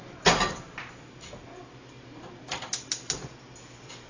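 Heavy cast iron skillet set down on a gas stove's grate with a knock, then a quick run of clicks from the burner's igniter about three seconds in as the gas is lit.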